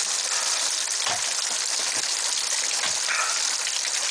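Water pouring and spraying down a partly frozen waterfall, a steady rain-like hiss. Two sharp knocks about two seconds apart cut through it: the climber's ice axes striking the ice.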